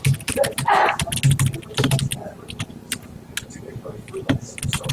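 Typing on a computer keyboard: a run of irregular key clicks, denser in the first half and sparser toward the end.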